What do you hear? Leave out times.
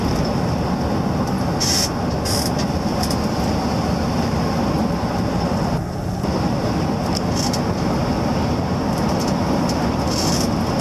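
Steady road and engine noise inside a moving Ford E-350 van's cabin.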